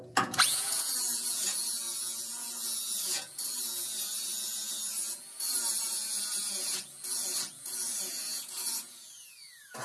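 Angle grinder running with its disc on metal, grinding down burnt-through welds on a truck body's floor: a steady whine with a hiss, broken by a few short gaps. Near the end it winds down with a falling whine and stops.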